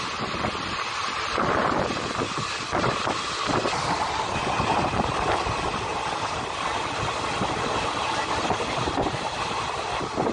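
Indian Railways passenger coach running at speed, heard from an open door: the steady noise of wheels on the track and rushing air, with a few sharp clicks from the wheels now and then.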